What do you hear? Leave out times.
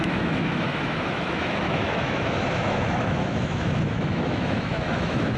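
Jet engine noise from a KLM Boeing 777-200ER's GE90 turbofans on final approach, passing close, mixed with strong wind buffeting the microphone; a steady, even rush of noise.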